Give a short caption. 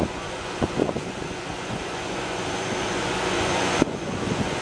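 Work-truck engines running steadily.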